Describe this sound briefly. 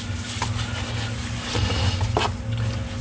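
Hand spreading and smoothing wet sand under shallow water in the bottom of a plastic tank: scattered soft scrapes and swishes, a handful of them, over a steady low hum.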